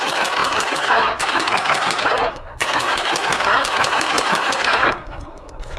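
Rapid semi-automatic fire from a Smith & Wesson .22 rimfire rifle shooting .22 LR, about seven shots a second. There is a brief pause about two and a half seconds in, then a second fast string that stops about four and a half seconds in.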